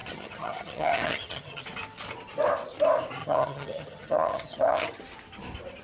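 A dog barking: about six short barks in three groups, one, then three, then two.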